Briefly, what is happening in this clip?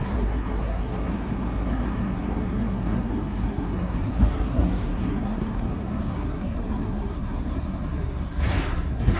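Dennis Dart SLF bus heard from inside the saloon, its engine and Allison AT545 automatic gearbox running at an even pace.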